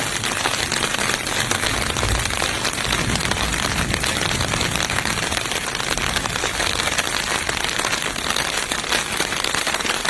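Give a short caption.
Steady rain falling on pavement: a dense, even hiss full of small drop impacts.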